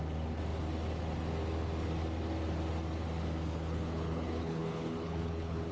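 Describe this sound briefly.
Single-engine light aircraft's piston engine and propeller at takeoff power, heard inside the cockpit as a steady, loud drone, during the takeoff roll of a touch-and-go just after flaps up and carb heat off.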